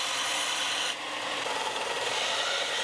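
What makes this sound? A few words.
grinder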